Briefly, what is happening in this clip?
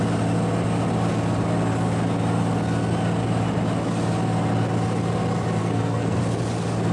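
A tow boat's engine running steadily under way, over the rushing noise of wake and wind.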